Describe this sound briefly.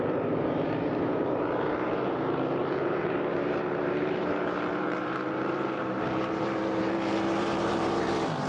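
Supercharged drag boat racing engines run hard down the course, their pitch gliding up and down as the boats accelerate and pass.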